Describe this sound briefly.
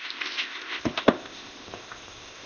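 Hot oil sizzling steadily in a cast-iron cauldron as watermelon pieces deep-fry.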